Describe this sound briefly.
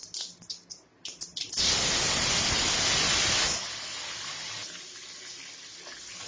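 Cooking oil heating in an aluminium pot.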